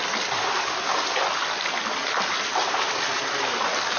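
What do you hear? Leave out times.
Steady rush of spring water running into the concrete trout-farm ponds, a constant splashing flow.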